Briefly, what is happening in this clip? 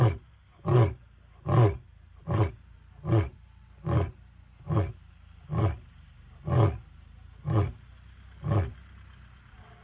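Male lion roaring.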